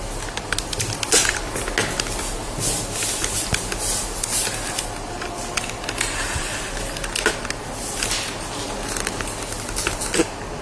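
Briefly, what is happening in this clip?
Camera handling noise: scattered sharp clicks and light knocks over a steady faint hiss.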